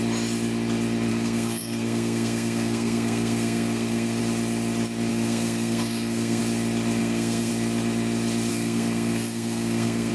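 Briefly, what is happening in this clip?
Goat milking machine running: a steady mechanical hum, with a few faint clicks and knocks from the milking units now and then.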